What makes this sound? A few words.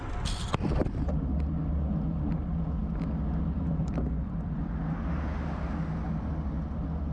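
pickup truck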